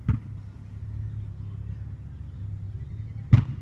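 Two short, sharp knocks about three seconds apart, the second louder, over a low steady rumble.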